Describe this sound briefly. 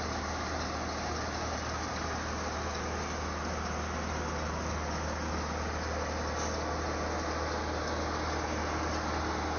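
New Malwa thresher running steadily as it threshes pearl millet (bajra), mixed with the engine of the tractor that drives it: a continuous, unchanging machine drone.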